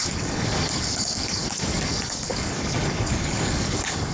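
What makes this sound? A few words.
computer keyboard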